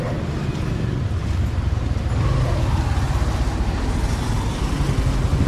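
Motorcycle engine of a motor tricycle (motorcycle with sidecar) approaching along the street, growing louder as it comes nearer.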